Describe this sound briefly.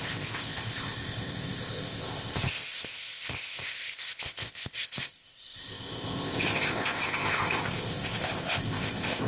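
Compressed air hissing from an air blow gun in long blasts, cutting off and restarting several times, as motorcycle front-fork springs and parts are blown clean during a fork oil and oil-seal change.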